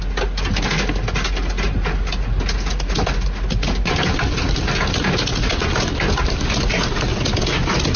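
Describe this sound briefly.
Hailstones pelting a car's roof and windshield, heard from inside the cabin: a dense, fast, irregular clatter of small hard impacts over a steady low rumble.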